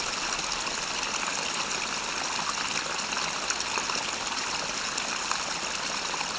Voverynė, Lithuania, springlets valley
there is real valley of small springlets near the swamp. combined recording of a pair of omni mics (closer details) and sennheiser ambeo for atmosphere
Utenos apskritis, Lietuva, March 2021